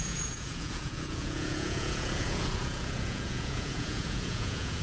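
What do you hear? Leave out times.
Road traffic on a rain-soaked city street: a steady low rumble of engines and tyres on wet tarmac, with the hiss of rain over it.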